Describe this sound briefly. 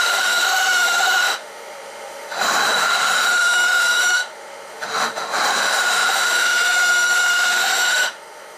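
A hand-held turning tool cutting across the face of a spinning wooden blank on a wood lathe, flattening it. The cutting comes in four passes with short breaks between them, and a steady high-pitched whine rides on each pass.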